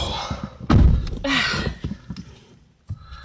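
A door shut with a single heavy thunk about a second in, with rustling and handling noise around it.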